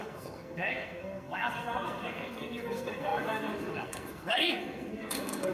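Several voices talking and calling out, echoing in a gymnasium, with one louder rising call about three-quarters of the way through and a few sharp knocks near the end.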